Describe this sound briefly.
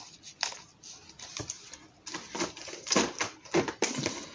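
Hands rummaging through and handling small model-building parts.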